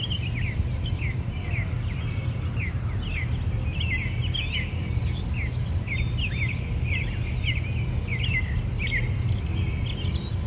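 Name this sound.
birds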